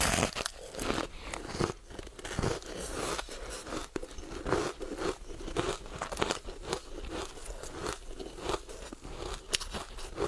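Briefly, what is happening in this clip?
Close-miked eating sounds: biting into and chewing a crumbly green cake, with many small irregular crackles and crunches throughout.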